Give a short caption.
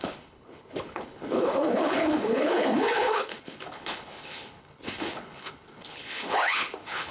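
A bag being packed by hand.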